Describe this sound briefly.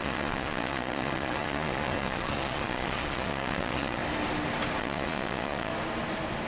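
Cabin noise of a Scania L113CRL single-deck bus under way: its rear-mounted 11-litre six-cylinder diesel engine running, along with road and body noise.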